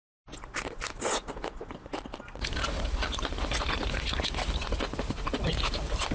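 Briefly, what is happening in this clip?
Crunching and chewing of bites into chocolate-coated ice cream bars.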